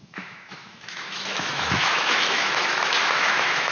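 Audience applauding, starting as scattered claps and building within about a second and a half into steady applause.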